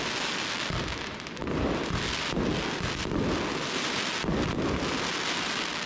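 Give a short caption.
Fireworks display: a continuous barrage of launches and aerial shell bursts, dense rapid bangs one after another without a pause.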